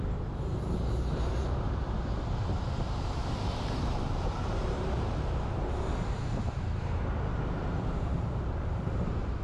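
Motorcycle engine running steadily while riding, with road and traffic noise.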